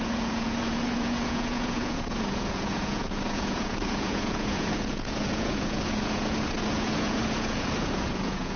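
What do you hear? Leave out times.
A 2022 Subaru BRZ's 2.4-litre flat-four engine, breathing through an aftermarket Touring86 exhaust, pulls hard at full throttle. Its pitch climbs through the gears.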